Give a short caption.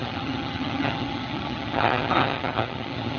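Komatsu PC200 hydraulic excavator's diesel engine running steadily under load, with irregular clanks and knocks from its steel crawler tracks and bucket as it hauls itself through a muddy river bed. The rush of the flowing river sits underneath.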